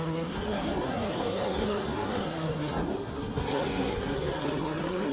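4x4 engine running while driving, its note steady, then falling a little past the halfway mark before settling on a new, steady pitch.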